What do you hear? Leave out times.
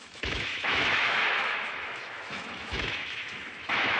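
Battle gunfire: scattered rifle shots.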